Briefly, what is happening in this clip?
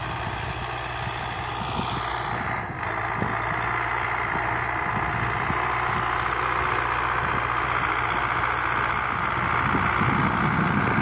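Farm tractor's diesel engine running steadily as it pulls a disc harrow through tilled soil.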